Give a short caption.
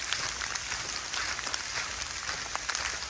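Rain pattering steadily on leaves and the forest floor, many small drops ticking. Footsteps on the wet leaf litter go along under it.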